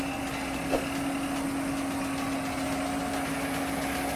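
Sakai single-drum vibratory road roller's diesel engine running steadily as the roller drives slowly over a dirt road, a constant droning hum over a low rumble. A single short knock about a second in.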